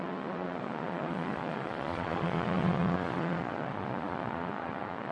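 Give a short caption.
Street traffic ambience: a steady hum of road noise.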